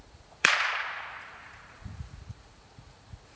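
A single sharp gunshot about half a second in, fading in a long echo over about a second and a half: a blank fired to mark the throw for a retriever running marks.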